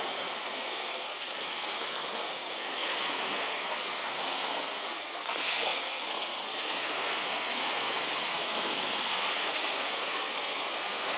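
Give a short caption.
Small sea waves washing up a sandy shore.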